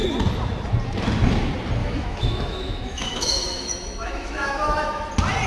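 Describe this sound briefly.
Basketball bouncing on a sports-hall floor during play, with players' and bench voices calling out and echoing in the large hall.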